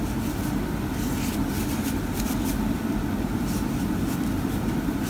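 Steady low background hum, with a few faint soft ticks from a crochet hook working yarn.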